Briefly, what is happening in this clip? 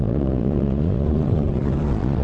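Helicopter hovering close overhead: a steady, loud rotor and engine roar, with rotor downwash buffeting the microphone.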